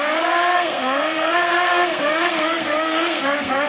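Sport motorcycle engine held at high revs during a stationary burnout, the rear tyre spinning on the tarmac. The pitch wavers as the throttle is worked, and from about halfway it dips and climbs back about three times a second.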